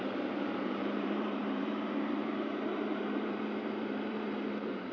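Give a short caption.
Upright vacuum cleaner running.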